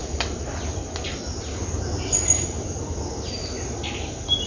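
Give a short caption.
Scattered short bird chirps and calls, several coming in quick clusters.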